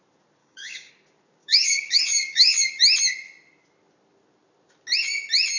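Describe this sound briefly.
Male cockatiel giving its mating call.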